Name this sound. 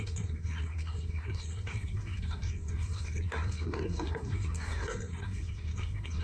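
soldering work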